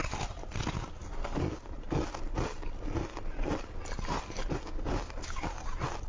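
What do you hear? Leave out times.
Biting and crunching hard frozen buckwheat ice chunks close to the microphone: a dense, irregular run of sharp cracks and crunches in quick succession.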